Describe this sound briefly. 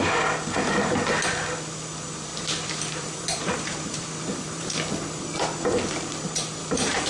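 Silicone spatula beating thick urad dal batter in a glass bowl.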